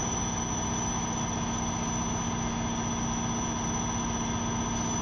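Soft biscuit production line machinery running: a steady mechanical drone with a constant high-pitched whine.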